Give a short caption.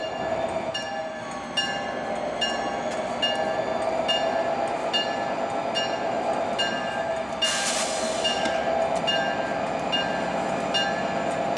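EMD GP40PH-2 diesel locomotive running as it moves slowly, its bell ringing steadily in an even rhythm over a wavering drone from the engine and wheels.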